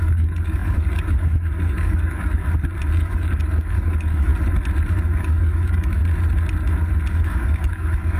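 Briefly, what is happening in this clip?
Loud, steady, deep rumble of wind buffeting the microphone of a seat-post-mounted action camera, mixed with bicycle tyre and road noise as the bike rolls along asphalt.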